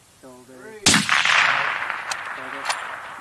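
A spoken countdown, then a single shot from a suppressed, scoped precision rifle about a second in. The report echoes and fades over the next two seconds, with two faint sharp ticks as it dies away.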